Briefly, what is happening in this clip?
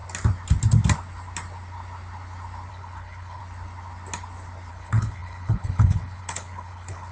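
Irregular computer keyboard and mouse clicks as shapes are copied and moved on screen, with a few dull knocks among them.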